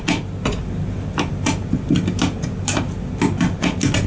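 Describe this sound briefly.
Two metal spatulas chopping and scraping ice cream base on the steel cold plate of a rolled-ice-cream machine. They make fast clacking taps in bursts with short pauses, as the base is chopped and mixed while it freezes.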